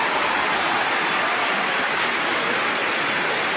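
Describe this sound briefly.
A large audience applauding, an even, steady clatter of many hands.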